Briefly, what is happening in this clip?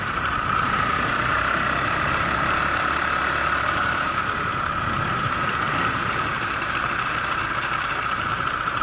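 Honda CBX125 motorcycle engine running steadily while the bike is ridden along a path.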